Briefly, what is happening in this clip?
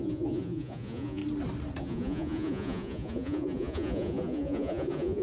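A flock of domestic pigeons cooing, many low overlapping coos running on without a break.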